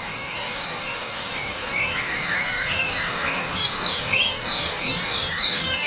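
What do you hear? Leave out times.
Several small birds chirping and twittering in quick, high phrases over a faint steady outdoor hiss.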